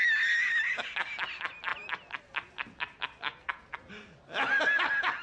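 A man laughing hard: a drawn-out first 'ha', then a fast run of short laughs, about five a second, and one more drawn-out burst near the end.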